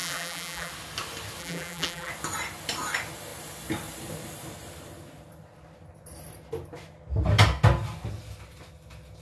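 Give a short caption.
Kitchen cooking sounds.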